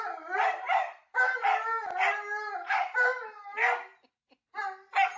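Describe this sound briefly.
An Alaskan malamute and a husky puppy howling and woo-ing back and forth at each other, long wavering howls with only brief pauses between them.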